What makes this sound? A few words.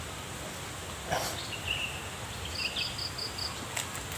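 chirping animal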